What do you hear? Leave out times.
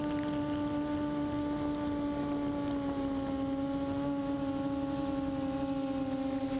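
QAV400 quadcopter's 1100 kV brushless motors and propellers humming steadily, heard from the camera on board, the pitch wavering slightly up and down with throttle.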